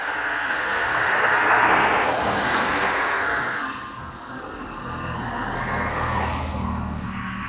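Motor vehicles passing on the street: a rush of tyre and engine noise swells to a peak about two seconds in and fades away, then a second vehicle's low engine hum swells near the end.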